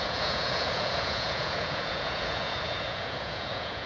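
Freight train CN 383 passing: a steady rumbling and rolling noise of its cars on the rails, easing off slightly toward the end.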